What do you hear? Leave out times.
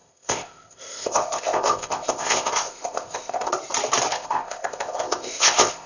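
Plastic speed-stacking cups rapidly stacked up and down on a mat, a fast clatter of light plastic clicks and clacks.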